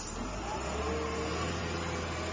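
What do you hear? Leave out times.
Wheel loader's diesel engine running under load.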